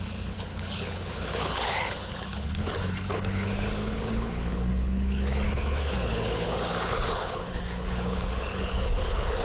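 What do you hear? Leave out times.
Laegendary Tornado 1/12-scale RC truck running, its 550 brushed motor whining and rising in pitch several times as it speeds up, over a steady low hum.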